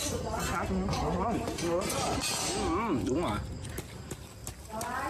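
A wooden stick knocks and prods the charred, baked clay crust of a clay-roasted chicken, making scattered sharp taps and knocks with some crumbling, while voices talk over it.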